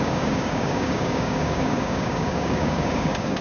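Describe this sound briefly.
The aircraft's engines run steadily, heard loud from inside the cockpit as the plane rolls along the runway after landing.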